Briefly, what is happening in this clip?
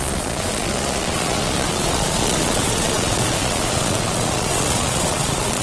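Steady outdoor noise of passing road traffic, swelling and fading as vehicles go by.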